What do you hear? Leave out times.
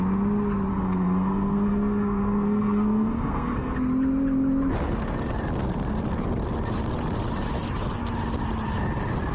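Infiniti G35's 3.5-litre VQ V6 revving up and down through a drift run, heard from inside the cabin, with the tires squealing and skidding throughout.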